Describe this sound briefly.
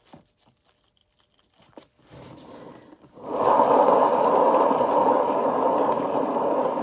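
A plastic 12-inch cake-decorating turntable being spun. A few light handling clicks come first.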